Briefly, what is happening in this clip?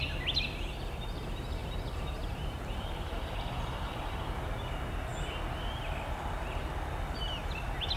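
Diesel locomotive idling with a steady low rumble.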